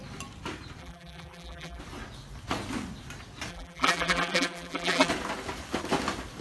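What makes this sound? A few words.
coconut husks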